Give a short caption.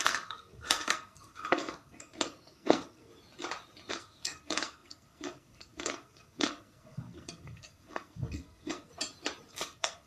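Close-miked chewing and biting of crunchy food: a quick, irregular run of crisp crunches and mouth clicks.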